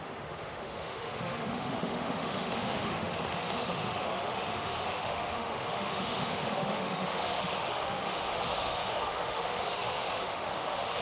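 OO gauge model passenger train running on unballasted track, heard through a microphone lying on the rails: the bare mechanical noise of motor and wheels on rail, with the locomotive's sound unit switched off. It grows louder about a second in as the train draws near, then runs steadily.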